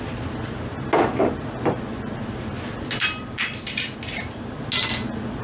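Glass bottles and shot glasses knocking and clinking against each other and the wooden table as whiskey bottles are handled and set down. There are about six sharp knocks, the loudest just over half a second in, with two bright, ringing glass clinks a little past the middle.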